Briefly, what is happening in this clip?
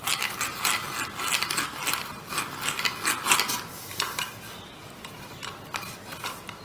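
Hand-cranked eggbeater drill turning a small bit into a wooden board to bore a starting hole: its gears whir and click in spells of cranking, with a few short knocks early on.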